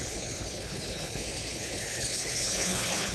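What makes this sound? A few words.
drone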